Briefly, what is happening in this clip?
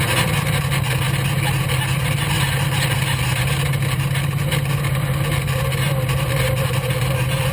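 Dirt-track race car engine running steadily at low revs while the car rolls slowly, its note shifting in pitch a few times.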